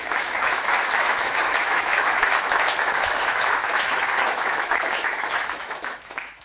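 Audience applauding, a dense clapping that starts at once and dies away about six and a half seconds in.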